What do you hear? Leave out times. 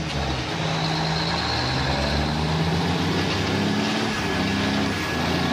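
Diesel engine of a loaded logging semi-truck working hard as it pulls through mud, its pitch shifting up and down; the heavy load is shown by the black exhaust smoke.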